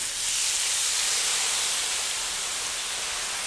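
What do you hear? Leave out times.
Kidneys and onions sizzling on a hot steel disc pan.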